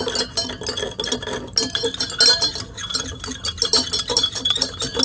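Stirrers clinking rapidly and irregularly against glass beakers of water, as substances are stirred in to dissolve.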